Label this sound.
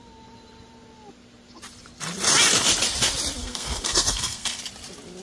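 leaf rustling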